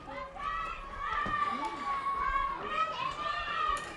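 Several children's voices overlapping, high-pitched and wavering, with no clear words.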